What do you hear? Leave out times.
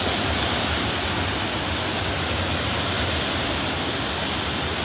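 Fast-flowing, swollen muddy river in flood, its churning water rushing with a steady, even noise.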